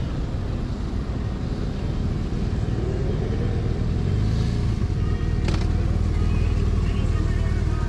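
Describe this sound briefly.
Busy city street traffic heard from a bicycle riding among it: a steady low rumble of car and motorcycle engines.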